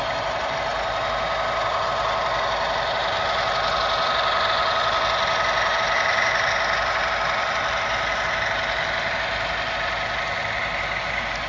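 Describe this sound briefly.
Model trains running on the layout: a steady mechanical hum with a low rumble and a few constant tones.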